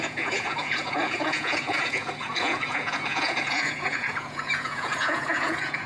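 A flock of ducks, mallards among them, quacking all together in many overlapping calls. It is a recording played back through the EE Hawk smartphone's bottom-facing loudspeaker, so it sounds thin, with little bass.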